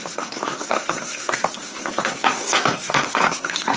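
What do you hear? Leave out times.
Wooden chopsticks beating raw eggs in a glass bowl: rapid, uneven clicking against the glass with the wet slosh of the liquid egg. The eggs are being whisked until no clumps of white remain.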